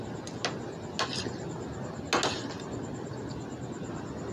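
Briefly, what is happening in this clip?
Metal fork and spoon clicking against a metal food tray while scooping noodles.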